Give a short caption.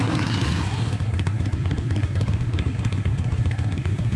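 Harley-Davidson Iron 883 Sportster's V-twin running through Vance & Hines Shortshots exhaust, heard from the rider's seat on the move, partly inside a road tunnel.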